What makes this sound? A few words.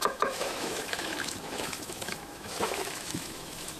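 meat kneading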